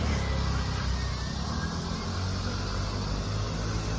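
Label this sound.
car engine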